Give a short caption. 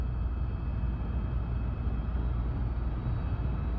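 Tour helicopter in cruising flight, heard from inside the cockpit: a loud, steady deep rumble of engine and rotors, with a thin steady whine on top.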